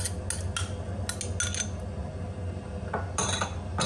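Metal spoon clinking and scraping against a small glass bowl while scooping out garlic-ginger paste. There is a run of sharp clicks in the first two seconds, then a few more near the end.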